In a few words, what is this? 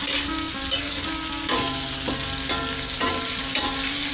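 frying food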